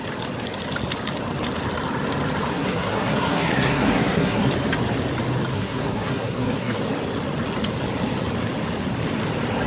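Steady wind and road noise from riding a road bike along a street, with traffic around it and a few light clicks.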